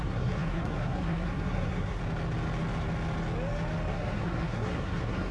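Four-rotor Mazda 26B rotary engine in a Holden FJ, heard loud from inside the cabin while running hard and steady at a fairly constant speed along a straight.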